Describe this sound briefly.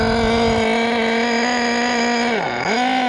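Alpha Dragon nitro engine in an RC buggy, running rich during break-in, held at a steady raised speed.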